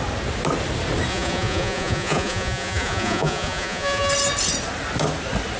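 Knife chopping through pieces of parrotfish flesh onto a thick wooden cutting block: four sharp, unevenly spaced knocks of the blade hitting the wood.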